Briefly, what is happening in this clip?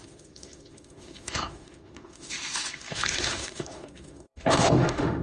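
Food-preparation sounds.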